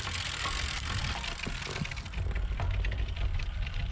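Road bike rolling along a lane strewn with loose pothole-patch gravel, heard through a handlebar camera: a steady wind rumble with scattered sharp ticks of grit picked up by the tyres. A tyre hiss fades about two seconds in.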